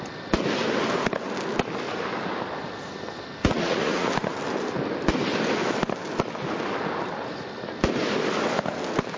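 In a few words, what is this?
firework cake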